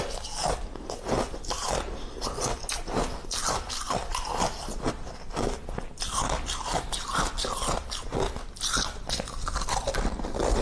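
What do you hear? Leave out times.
Frozen shaved ice being bitten and chewed, a continuous dense crunching of ice between the teeth, with a few louder bites along the way.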